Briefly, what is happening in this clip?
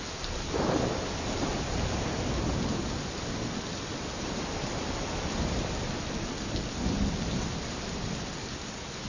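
Thunderstorm.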